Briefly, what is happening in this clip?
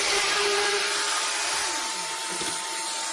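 Electric orbital sander with 80-grit paper running against the metal top of a steel cabinet.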